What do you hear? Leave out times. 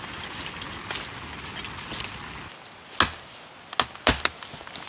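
A hand saw cutting dead wood in bursts of quick back-and-forth strokes, along with several loud, sharp cracks of dead branches snapping.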